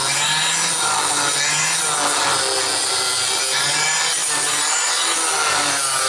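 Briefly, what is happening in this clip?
Angle grinder cutting into a steel plate. Its motor note wavers up and down as the disc is pressed into the metal.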